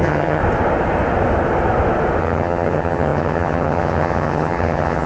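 Jet engine noise of a Jet Airways Boeing 777-300 climbing out after takeoff: a steady, deep rumble that eases slightly in the first second and then holds level.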